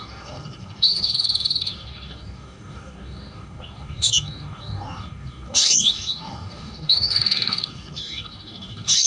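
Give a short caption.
Female canary calling with short, sharp 'cuit cuit' chirps, repeated at irregular intervals, some run together into brief buzzy trills.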